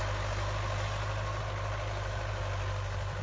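Belarus 820 tractor's four-cylinder diesel engine running steadily under load while pulling a disc implement through the soil, slowly fading as the tractor moves away.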